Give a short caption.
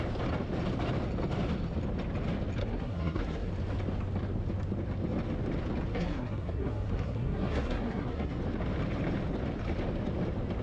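Chevy pickup plowing heavy wet snow with a Fisher plow: the engine runs steadily under load while the blade pushes and scrapes snow and the tyres crunch through it. There is rushing wind noise on the microphone, which is mounted outside by the front wheel.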